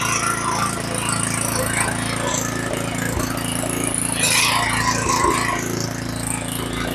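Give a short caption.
Small four-stroke engine of a Yard Machines tiller running smoothly on a freshly rebuilt carburetor, with the tines spinning free.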